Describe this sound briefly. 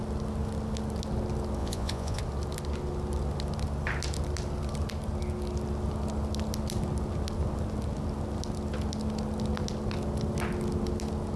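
Fire burning outdoors, with frequent irregular sharp crackles and pops over a steady low rush.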